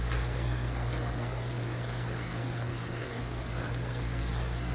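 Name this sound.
cricket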